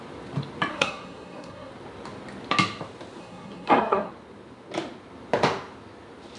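A spoon clinking and knocking against a bowl about eight times at irregular intervals, as the sauce is mixed.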